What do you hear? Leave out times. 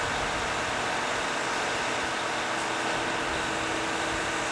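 Concrete batching plant machinery and truck mixer running: a loud, continuous mechanical drone with several steady hums and whines.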